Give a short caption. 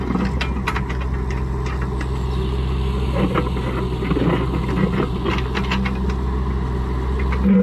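Diesel engines of a JCB mini excavator and a site dumper running steadily, with a steady hydraulic whine and several abrupt breaks in the sound.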